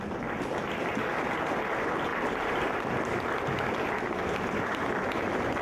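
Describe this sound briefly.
Audience and cast applauding.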